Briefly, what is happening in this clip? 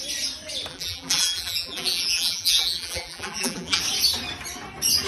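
Dogs eating from stainless steel bowls: irregular clicking and chewing.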